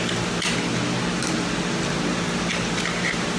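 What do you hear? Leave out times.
Eating a cooked crab: scattered small cracks and clicks of the shell being broken and picked, and a metal spoon scraping meat out of the shell, with chewing in between.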